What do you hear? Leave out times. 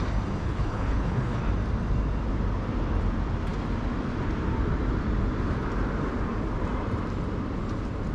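Road traffic.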